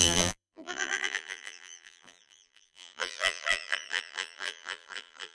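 A loud, half-second burst of noise, then high-pitched laughter in quick repeated pulses, easing off about one and a half seconds in and starting up again a second later.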